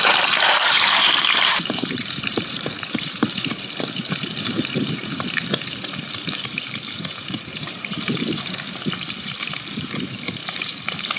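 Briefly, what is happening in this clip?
Fish frying in hot oil in a pan.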